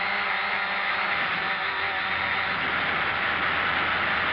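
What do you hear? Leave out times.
Cheerson CX-20 quadcopter's brushless motors and propellers running steadily in flight, heard close up through the drone's onboard camera.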